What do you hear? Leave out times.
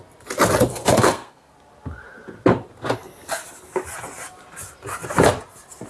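Packing being pulled out of a washing machine's spin tub: plastic bags rustling and a polystyrene insert scraping, with a few sharp knocks and clicks.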